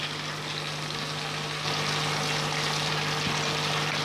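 Mutton pieces deep-frying in hot oil in a steel pot: a steady sizzle with fine crackling that grows a little louder about two seconds in, over a steady low hum.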